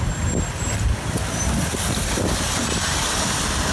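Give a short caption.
Road traffic at a railroad grade crossing: cars driving over the tracks over a steady low rumble.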